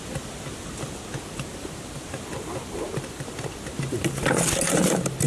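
Quail wings flapping in a short, loud, clattering flurry about four seconds in, after a stretch of faint scattered ticks.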